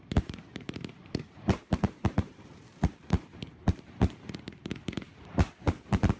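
Firework cake firing: a fast, irregular string of sharp bangs from shells launching and bursting overhead, about three a second and sometimes in quick clusters.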